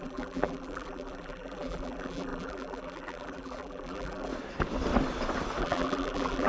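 Electric mountain bike rolling over a rough trail: tyre rumble and rattling of the bike, with sharp knocks about half a second in and again near the end. It gets louder from about four and a half seconds in.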